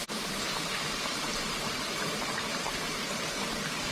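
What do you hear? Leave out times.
Battered, panko-crumbed dill pickle spears deep-frying in hot oil in a wok: a steady sizzle with scattered crackles and pops.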